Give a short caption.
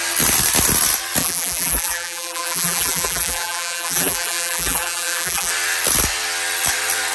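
Ryobi cordless brushless rotary hammer in chisel mode, chipping tile and mortar remnants off a concrete floor. The motor runs steadily, with repeated short stretches of loud hammering chatter as the chisel is pressed in and bites.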